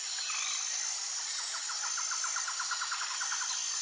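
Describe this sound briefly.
Natural outdoor ambience of insects and birds. A high insect chirp repeats at an even pace throughout, with scattered short bird chirps.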